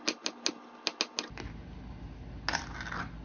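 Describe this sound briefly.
A kitchen knife chopping an onion on a wooden cutting board.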